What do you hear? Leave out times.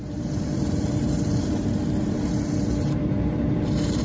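Wood lathe spinning a segmented wooden bowl while it is sanded, abrasive held against the turning surface.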